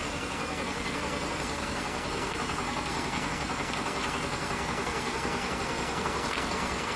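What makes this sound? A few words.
engine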